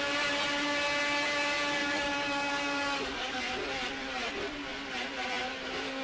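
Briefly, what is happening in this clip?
Onboard sound of a Turismo Nacional touring car's engine held at high, steady revs, heard from inside the cockpit.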